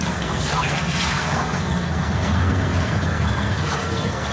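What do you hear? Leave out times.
Water trickling and dripping in a small heated hot tub, with small splashes and a low, steady rumble underneath.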